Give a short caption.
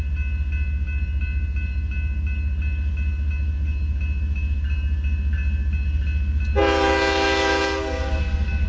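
BNSF GE ES44AC locomotive's air horn sounding for a grade crossing: five blasts, the fourth short and the last one long. Under it runs the steady low rumble of the approaching diesel locomotives.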